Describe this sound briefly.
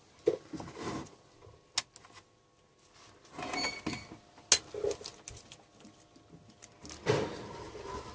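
Handling noises of a battery charger's crocodile clamp and cables: rustling of the cable and gloved hand with a few sharp clicks as the clamp is clipped onto a small sealed lead-acid battery's terminal.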